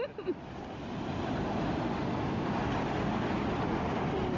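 Surf washing up a sandy beach, a steady rush of breaking waves that swells about a second in. A few brief voice sounds come at the very start.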